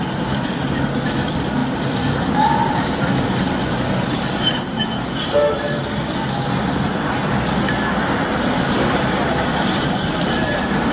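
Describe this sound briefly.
Manchester Metrolink Bombardier M5000 trams running on street track.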